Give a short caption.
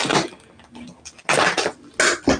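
Crunchy seaweed rice crackers being bitten and chewed: several sharp, separate crunches.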